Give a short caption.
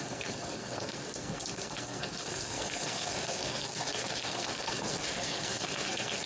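Floured squirrel pieces deep-frying in hot canola oil in a small electric fryer: a steady sizzle with fine crackling, the bubbling growing as raw pieces are dropped in.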